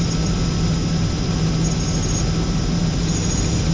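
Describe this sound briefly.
Helicopter in flight heard from inside the cabin: a steady rotor and engine drone with a strong low hum and thin, steady whining tones above it.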